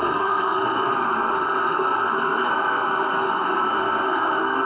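Stuart half beam model steam engine running steadily on steam, a continuous even noise with no distinct beats.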